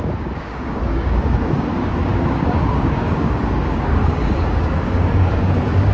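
Road traffic on a wide city avenue: cars driving past in a steady low rumble that swells a little about half a second in.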